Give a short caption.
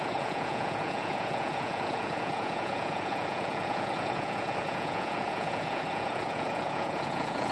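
Heavy diesel truck engine idling steadily at close range.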